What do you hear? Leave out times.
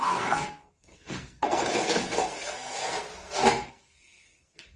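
Metal plastering trowel scraping across a plastered wall in several long, rasping strokes.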